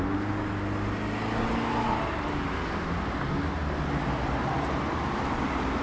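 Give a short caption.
City street traffic.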